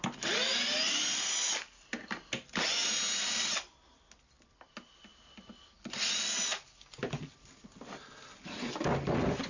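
Cordless drill-driver whining up in three short runs as it backs out the screws holding the handle of a Hilti TE 1000-AVR demolition hammer, with small clicks between runs. Near the end, scraping and a heavy knock as the big hammer is turned over.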